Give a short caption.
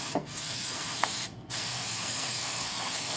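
Aerosol brake cleaner sprayed hard onto a rear drum brake assembly, to flush off the brake dust.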